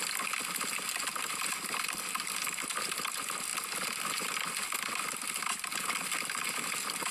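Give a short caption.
Wood fire crackling: a steady stream of small, sharp snaps and pops from burning logs, with no low rumble.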